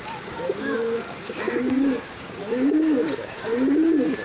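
Domestic pigeons cooing: a series of low, rising-and-falling coos, about five phrases.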